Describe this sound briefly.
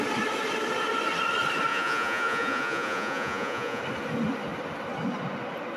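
Moscow Metro subway train pulling out of the station: its electric traction motors whine in steady tones over the rumble of wheels on rail, and the sound slowly fades as the train runs into the tunnel.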